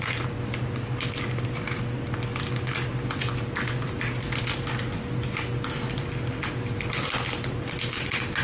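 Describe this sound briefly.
Crinkling and tearing of a Pokémon card pack's wrapper being worked open by hand with difficulty, in irregular clicks and rustles.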